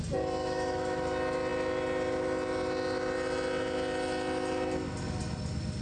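Diesel freight locomotive's air horn sounding several notes at once: one long blast of about five seconds, then a second blast beginning near the end, over the low rumble of the approaching train.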